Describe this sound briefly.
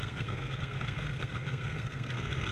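Steady, loud wind rush of skydiving freefall blowing over a helmet-mounted camera's microphone.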